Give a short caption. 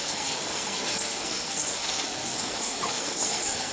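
Chorus of tropical forest insects, several trilling together in steady, fast-pulsing high tones.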